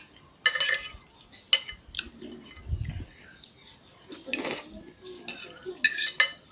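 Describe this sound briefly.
Metal fork and table knife clinking and scraping on a plate while cutting soft gelatin, in many short, irregular taps.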